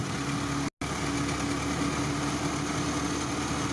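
Stock UAZ's engine and road noise droning steadily inside the cab while driving on a highway. The sound cuts out completely for a moment about a second in.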